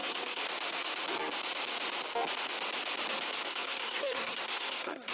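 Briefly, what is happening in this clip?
Loud, steady radio static hiss from a small LCD radio played through a cube speaker, used as a ghost-hunting spirit box.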